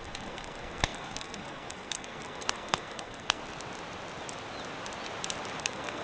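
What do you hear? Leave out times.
Wood fire crackling with frequent sharp pops over a steady rushing hiss.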